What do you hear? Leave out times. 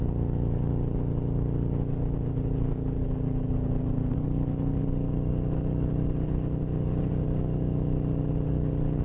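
V-twin cruiser motorcycle engine running steadily under way, heard from the rider's seat.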